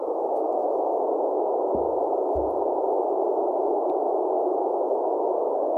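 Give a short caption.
A small test loudspeaker playing steady rushing noise, without highs or deep bass.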